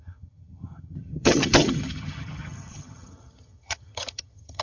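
A single gunshot about one and a half seconds in: a sharp crack, a second crack right after it, then a rolling echo that dies away. A few short sharp clicks follow near the end.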